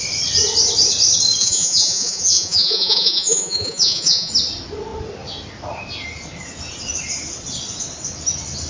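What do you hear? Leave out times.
Dawn chorus of many small songbirds.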